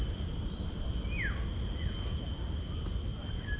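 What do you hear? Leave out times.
Steady high-pitched insect drone, the constant trilling of crickets or cicadas in garden vegetation, with a few short bird chirps scattered through it over a low rumble.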